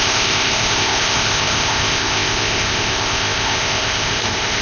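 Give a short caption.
Steady low mechanical hum with an even hiss over it, unchanging throughout, from a kitchen range-hood extractor fan running above a pan of minced beef and tomato sauce cooking on the stove.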